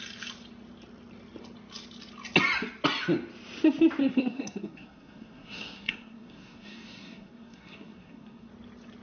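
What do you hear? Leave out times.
Crispy seaweed snack sheets crunched while chewing.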